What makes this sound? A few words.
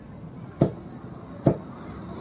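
cleaver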